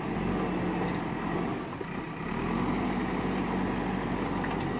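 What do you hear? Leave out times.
JCB backhoe loader's diesel engine running under load while its front bucket scoops and carries stones. The engine note steps up and down with the throttle, and the sound dips briefly a few times.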